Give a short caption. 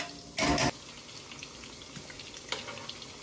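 A spoon stirring tomato sauce in a large stainless-steel stockpot, scraping and clinking against the metal.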